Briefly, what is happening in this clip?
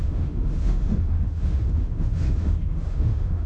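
Narrow-gauge passenger train car running along the track: a steady, loud low rumble of wheels on rails, with faint scattered clicks and rattles through it.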